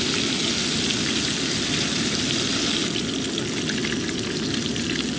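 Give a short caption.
Catfish chunks frying in canola oil in a cast-iron skillet: a steady crackling sizzle.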